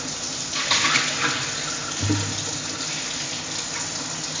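Kitchen tap running into a stainless-steel sink, the stream splashing over hands and a thin sheet being rinsed under it, a steady hiss of water. A brief low hum sounds about two seconds in.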